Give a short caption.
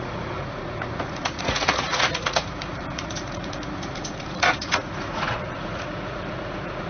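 Tractor-driven firewood processor: the machine hums steadily.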